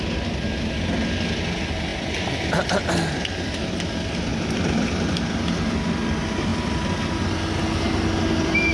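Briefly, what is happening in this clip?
Parked soft-serve ice cream van's engine running steadily, a constant hum with a few held tones that grows a little louder as the van gets closer.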